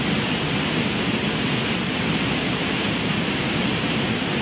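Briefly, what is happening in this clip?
Buckwheat grading and shelling machine running, grain sliding and rattling across its sieve screens in a steady, even rush of noise.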